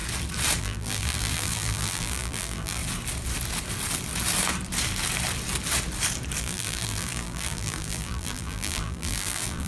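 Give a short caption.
Plastic hair wrap crinkling and rustling in irregular handfuls as it is folded and twisted around a standard poodle's topknot.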